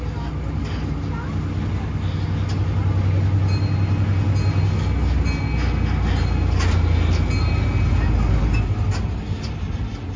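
Steady low rumble of a small park ride train moving along, heard from its open passenger car, getting louder in the middle, with a faint thin whine for a few seconds.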